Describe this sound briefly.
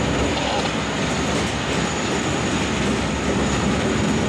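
A consist of CSX diesel-electric freight locomotives passing close by, one after another: a loud, steady rumble of diesel engines and steel wheels on the rails that slowly grows louder.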